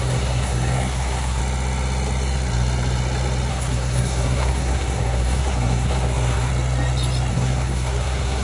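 Diesel engine of heavy earthmoving equipment running steadily, its note shifting slightly about two and a half seconds in and again about five and a half seconds in.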